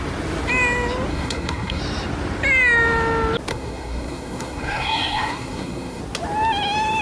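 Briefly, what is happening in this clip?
Cats meowing in a squabble.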